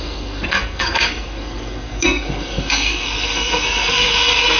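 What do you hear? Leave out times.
Kitchen clatter: metal tongs and utensils knocking against a stainless steel sink.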